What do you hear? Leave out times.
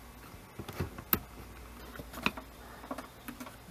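Scattered light clicks and taps of fingers handling the plastic and metal parts of a cassette recorder's tape mechanism while a rubber belt is worked onto the flywheel and pulleys.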